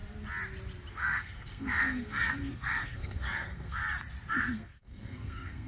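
A crow cawing, about nine caws in a quick even series of roughly two a second, cutting off suddenly about five seconds in.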